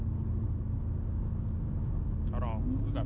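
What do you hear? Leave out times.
BMW F90 M5 Competition's twin-turbo V8, heard from inside the cabin while driving. Its note shifts up and down with gear changes.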